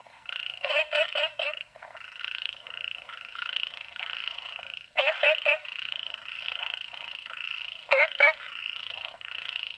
綠屋民宿, Puli Township - Different kinds of frog sounds
Frogs chirping, Small ecological pool, Different kinds of frog sounds
Zoom H2n MS+XY
Puli Township, Nantou County, Taiwan, 10 June 2015, 20:00